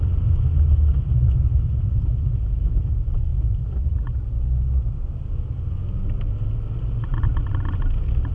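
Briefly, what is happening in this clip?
Steady low rumble of a car's engine and tyres on a wet road, heard inside the cabin.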